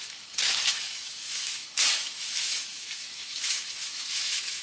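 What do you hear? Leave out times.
A machete chopping through fern stems in irregular sharp swishing strokes, a dozen or so, with the rustle of fronds being pulled and piled between them.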